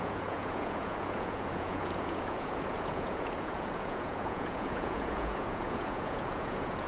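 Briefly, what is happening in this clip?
Shallow river running fast over rocks.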